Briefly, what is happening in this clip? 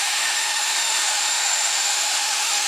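Handheld hair dryer running steadily: a loud rush of air with a thin, high motor whine.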